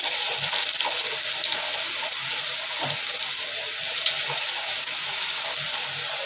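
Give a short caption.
Hot oil sizzling and crackling steadily around urad dal and green pea bondas deep-frying in a kadhai.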